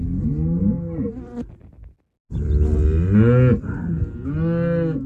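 Young black cattle mooing: a series of calls, each rising and then falling in pitch, with a short pause about one and a half seconds in.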